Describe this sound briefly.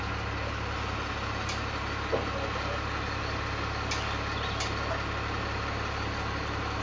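A steady low drone of an engine running at idle, with a few faint knocks late on.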